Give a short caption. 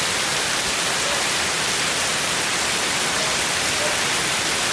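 Heavy rain pouring steadily onto trees, foliage and paved ground, a dense, even hiss that holds at the same level throughout.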